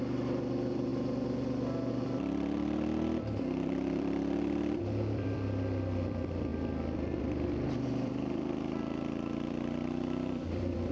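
Yamaha Ténéré 700's parallel-twin engine running under way, its pitch climbing as it accelerates and dropping back at several gear changes, about two and a half and three and a half seconds in and again about ten and a half seconds in.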